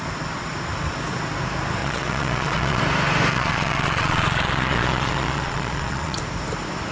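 A motor vehicle passing by, its engine hum and tyre noise growing louder to a peak about halfway through and then fading away.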